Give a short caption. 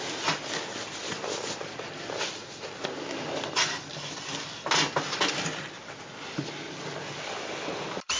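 Rustling and light knocks of knit safety gloves being pulled on and the tool being handled.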